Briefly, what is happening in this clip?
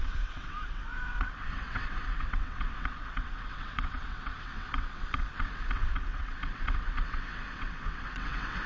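Sport sled's runners sliding and scraping over the packed snow of a toboggan run at speed.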